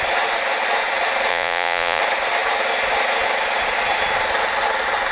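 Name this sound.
angle grinder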